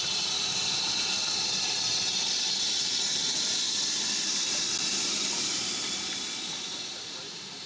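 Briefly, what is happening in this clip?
Steam locomotive drawing its train past at close range.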